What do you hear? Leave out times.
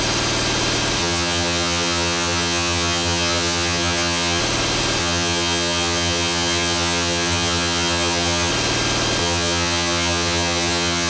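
John Deere 8.1L turbocharged inline-six marine diesel running steadily at full load on a dynamometer, held at about 2300 rpm. It is a loud, constant engine sound that does not change in pitch or level.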